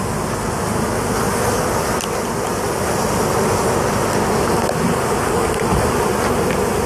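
Honey bees buzzing steadily over the open frames of a hive. A short sharp click sounds about two seconds in and a louder one about five seconds in.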